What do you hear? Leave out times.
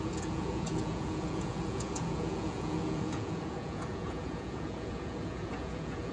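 Steady whir of telephone-switch cooling fans, with a hum of several steady tones running through it and a few faint light clicks.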